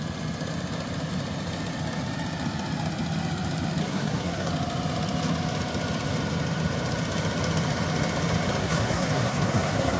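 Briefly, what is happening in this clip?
Yanmar rice combine harvesters' diesel engines running steadily under load as they cut, growing louder as the nearer machine comes close.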